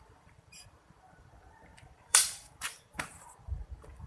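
Eskrima training sticks clacking together in sparring: three sharp strikes in quick succession about halfway through, the first the loudest, followed by a low thud near the end.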